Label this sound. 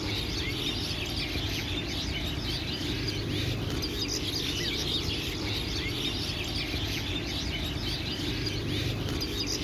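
birds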